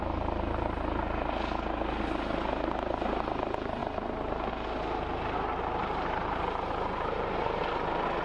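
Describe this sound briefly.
Airbus H145 police helicopter hovering low over water, its turbines and rotors giving a steady, loud drone, while its slung fire bucket dips in to fill and is lifted out again.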